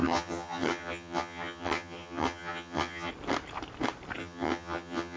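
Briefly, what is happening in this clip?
A person eating a Korean home-cooked meal of rice, soup and kimchi side dishes: steady chewing and crunching with short, sharp clicks of metal chopsticks and spoon against the bowls, and a few louder bursts of eating noise now and then.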